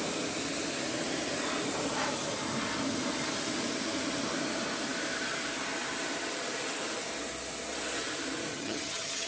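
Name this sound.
pressure washer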